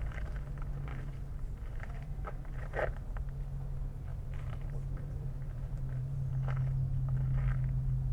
Hidcote Manor Gardens, Chipping Campden, Gloucestershire, UK - Gardens
The recorder is on the ground in a rucksack with the mics attached. It is close by a gravel path where many people pass. Beyond are ornamental gardens. Behind is a road to the car park.
I have found sometimes when the surface is good placing the mics on the ground gives a semi boundary mic effect.
MixPre 3 with 2 x Rode NT5s